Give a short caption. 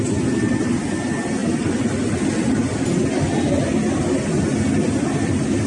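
A 12 kW radio-frequency belt-cleat welding machine running: a steady low hum throughout, with a thin high whine that comes and goes.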